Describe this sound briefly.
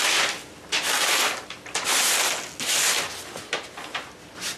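Newspaper rustling and crinkling as a cat paws and scrapes at it to cover up its urine.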